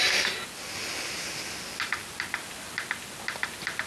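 A short soft noise at the start, then about ten faint, light clicks at an uneven pace over the last two seconds.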